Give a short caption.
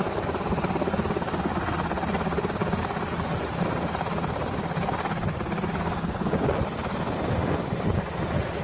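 HM Coastguard Sikorsky S-92 search-and-rescue helicopter flying low overhead: steady turbine and rotor noise with a low hum, getting a little louder as it comes directly overhead.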